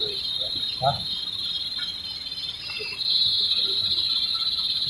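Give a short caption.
Insect chorus in a pine forest.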